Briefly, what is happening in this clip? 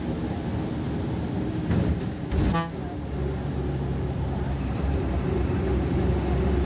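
Bus engine and drivetrain running steadily as heard from the driver's cabin while the bus drives.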